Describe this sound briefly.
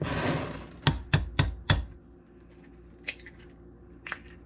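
Kitchenware being handled: scattered clinks and knocks of glass bowls, a metal spoon and a saucepan, with two longer scraping, rustling stretches.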